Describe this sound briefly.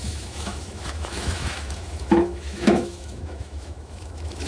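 Footsteps crunching and rustling through deep dry fallen oak leaves.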